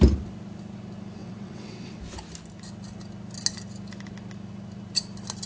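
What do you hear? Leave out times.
Small metallic clicks and clinks of needle-nose pliers and a soldering iron against the pins of a tube base as the old wires are heated and pulled out, over a steady low hum.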